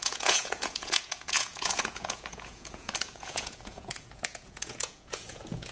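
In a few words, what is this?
foil wrapper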